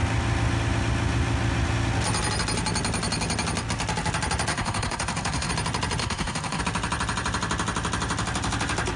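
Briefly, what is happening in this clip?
OSA HB250 250 kg hydraulic breaker on a backhoe hammering concrete rubble with rapid, continuous blows, over the steady running of the backhoe's diesel engine.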